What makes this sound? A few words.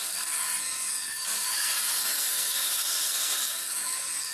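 tool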